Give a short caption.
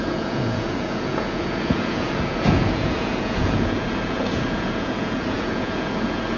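Steady machine hum of a TRAUB TNA 300 CNC lathe standing powered up.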